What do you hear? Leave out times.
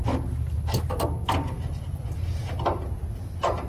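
Metal wrench clicking and clinking against a brass fitting on a diesel tank's drain valve as it is worked loose, about seven sharp metallic clicks at uneven intervals over a low steady rumble.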